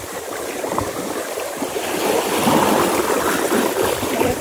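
Sea water washing and lapping against shoreline rocks, swelling louder about halfway through.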